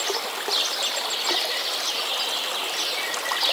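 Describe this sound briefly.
A chorus of songbirds chirping and trilling continuously in quick high notes, over a steady rushing background noise like flowing water.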